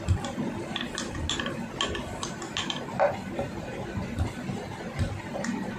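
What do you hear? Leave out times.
Kitchen utensils and dishes clinking and knocking during cooking.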